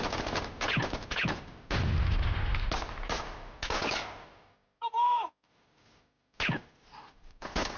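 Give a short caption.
Assault rifle gunfire in a night firefight: rapid bursts and single shots.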